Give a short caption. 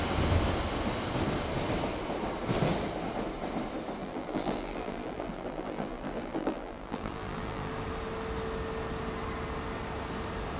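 Shinkansen train pulling away and accelerating: a motor whine climbs steadily in pitch over the rush of wheels and air.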